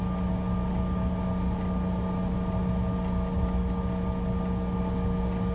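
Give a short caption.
Bombardier CRJ700 jet engines heard from inside the cabin: a steady hum with several held tones over a deep rumble.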